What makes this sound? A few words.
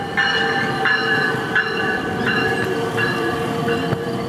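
electric train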